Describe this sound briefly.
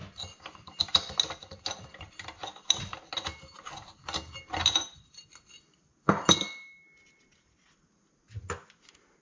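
Metal engine parts and hand tools handled and set down on a wooden workbench: a run of clinks and clatters.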